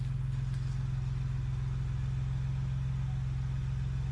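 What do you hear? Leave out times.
A 2021+ Ford Bronco's engine idling steadily, a constant low hum.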